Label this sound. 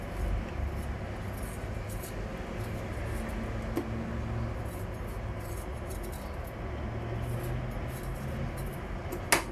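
water tap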